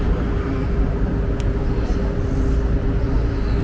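Outdoor city ambience at night: a steady low rumble with a faint steady hum throughout.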